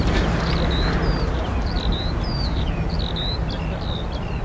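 Low jet rumble of a departing Boeing 737-400 freighter fading slowly as it climbs away. Small birds chirp over it with many short, repeated notes.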